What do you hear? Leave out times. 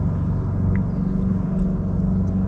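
A steady low hum made of several even tones, like a motor or machine running.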